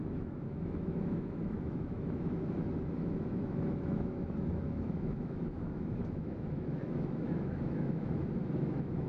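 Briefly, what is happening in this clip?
Steady rumble of a city bus in motion, heard inside the passenger cabin: engine drone and road noise.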